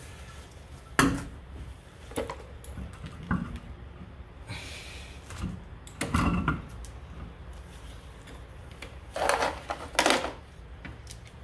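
Steel wheel being fitted back onto a car's front hub by hand: a few scattered metal knocks and scrapes as it is worked onto the studs, over a low steady rumble.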